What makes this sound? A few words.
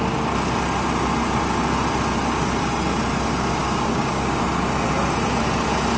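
engine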